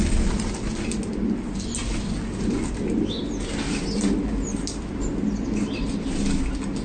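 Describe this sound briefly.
Sparrows arriving at a seed feeder: wings flutter as they land, with a few short chirps and light clicks, over a steady low city hum.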